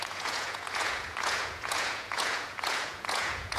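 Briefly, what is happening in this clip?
Audience applauding.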